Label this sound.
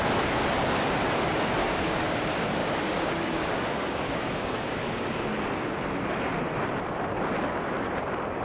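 motorcycle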